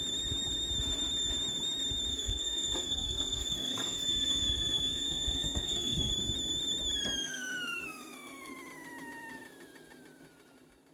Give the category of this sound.
Sound effects > Objects / House appliances